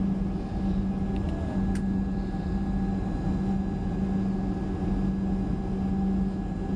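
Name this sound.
jet engine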